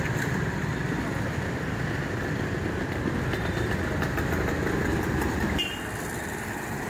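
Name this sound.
motorcycle traffic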